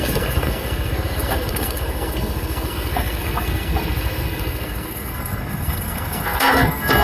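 Heavy diesel engine of a low-loader truck running at low speed with a low, even pulse. Near the end come a couple of brief, louder bursts.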